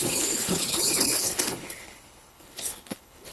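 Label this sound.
RC car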